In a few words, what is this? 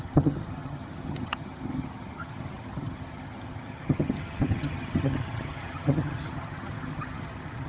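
car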